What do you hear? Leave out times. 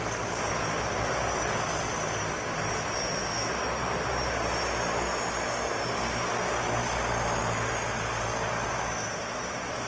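de Havilland Canada DHC-6 Twin Otter floatplane's two PT6A turboprop engines running at low power as it taxis in on the water: a high turbine whine that wavers gently up and down over a steady propeller drone.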